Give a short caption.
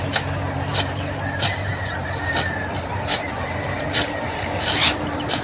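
Sickle (karet) strokes slicing through grass stems.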